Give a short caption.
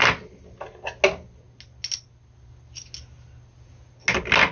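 Loaded cartridges and a clear plastic ammo box handled on a wooden workbench: scattered light clicks.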